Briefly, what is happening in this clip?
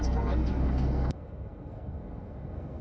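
Mercedes-Benz truck on the move.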